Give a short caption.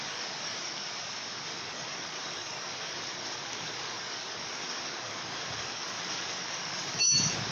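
A steady hiss throughout.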